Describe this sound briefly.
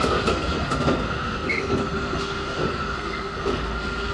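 JR local electric train running at a steady speed, heard from inside the passenger car: a continuous rumble and hum of the running gear.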